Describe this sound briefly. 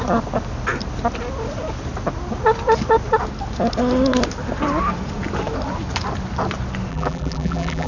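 Backyard hens clucking as they crowd round a cookie held out by hand, with scattered sharp clicks of beak pecks.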